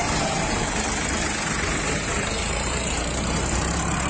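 Diesel engines of Farmtrac tractors running close by in slow, jammed traffic, a steady low engine drone.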